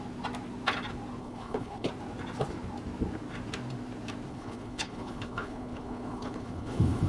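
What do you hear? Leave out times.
Irregular small clicks and taps of screws and a hand tool as a water-cooling pump bracket is screwed onto a radiator fan, over a faint steady hum.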